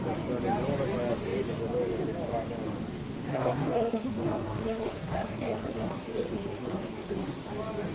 Bevkov trg, Nova Gorica, Slovenija - Vrvež v centru, nekaj glasbe
Small glimpse of a jazz concert in the center of the city, fountain shower, people of course.
Recorded with H5n + AKG C568 B